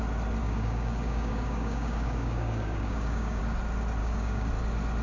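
John Deere 8520 tractor's six-cylinder diesel engine running steadily with a constant low drone.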